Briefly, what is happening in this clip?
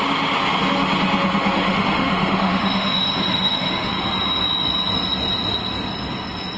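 Norfolk Southern freight train passing: diesel locomotives go by.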